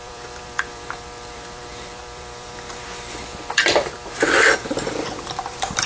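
Soldering iron at work on header pins for small SMD adapter boards. A couple of light clicks come first, then short hisses and scrapes about four seconds in, over a steady faint hum.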